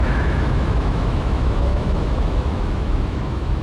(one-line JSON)
{"title": "heiligenhaus, am steinbruch, tannenwind", "date": "2008-07-06 12:50:00", "description": "wind in grosser tanne, im hintergrund vorbeifahrt der kalkbahn, abends\nproject: :resonanzen - neanderland - soundmap nrw: social ambiences/ listen to the people - in & outdoor nearfield recordings, listen to the people", "latitude": "51.31", "longitude": "6.95", "altitude": "116", "timezone": "Europe/Berlin"}